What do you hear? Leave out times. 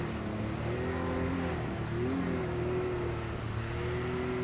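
Can-Am Maverick X3 Turbo side-by-side's turbocharged three-cylinder engine running under load, heard from the driver's seat. The revs swell and drop over and over as the throttle is worked on and off.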